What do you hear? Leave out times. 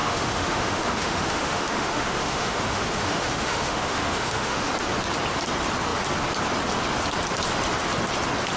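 Steady rain: an even hiss dotted with scattered sharp drop ticks.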